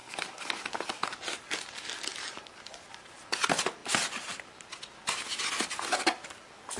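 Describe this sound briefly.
Paper booklets and brochures being handled and slid back into a styrofoam packing box, rustling and scraping in irregular bursts.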